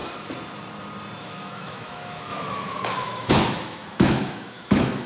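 Hammer blows: three loud, evenly spaced strikes in the second half, about two-thirds of a second apart, each ringing briefly, after a few lighter taps. They fit the repair of a floorboard.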